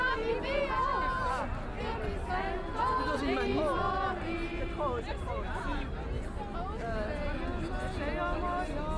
Occupy Brussels, Boulevard Baudouin, Bella Ciao
City of Brussels, Belgium, October 2011